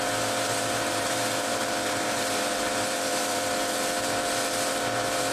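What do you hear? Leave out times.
Kärcher high-pressure washer running steadily, its pump motor giving a constant multi-tone hum under the hiss of the water jet.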